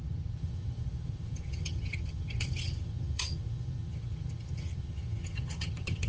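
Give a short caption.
Steel 1911 pistol parts (slide, frame, guide rod and recoil spring) being fitted together by hand, making sharp metal clicks and clinks with light scraping between.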